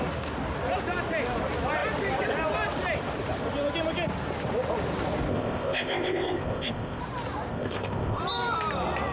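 Several voices shouting and calling over one another, over the steady splashing of water polo players swimming.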